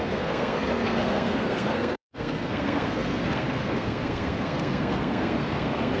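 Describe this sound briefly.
Steady outdoor noise of wind on the microphone and canal water, with tour boats moving on the canal.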